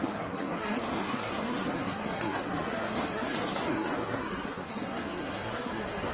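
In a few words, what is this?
ship engine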